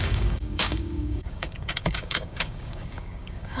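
About eight sharp clicks and light knocks, irregularly spaced, in the first two and a half seconds, then quieter.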